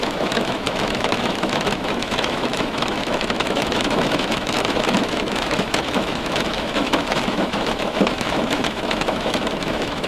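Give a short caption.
Steady rain falling, with many small drop ticks scattered through it.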